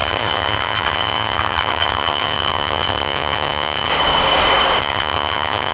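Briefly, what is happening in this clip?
A JF-17 Thunder fighter's turbofan jet engine whining steadily at a distance over a broad rushing noise, the aircraft on the ground.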